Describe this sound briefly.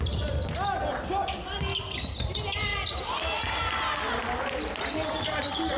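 Live basketball game sound in a school gym: a basketball bouncing on the hardwood, with players and spectators calling out, all echoing in the large hall.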